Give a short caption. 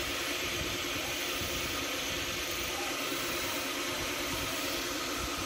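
Wood lathe running while a hand-held chisel scrapes and cuts a spinning wooden ghotna (masher), a hiss of cutting over a steady motor hum.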